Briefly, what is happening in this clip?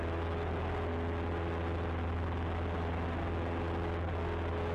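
Single-engine light aircraft's engine and propeller running steadily, heard from inside the cockpit: a loud, even low hum with steady tones above it.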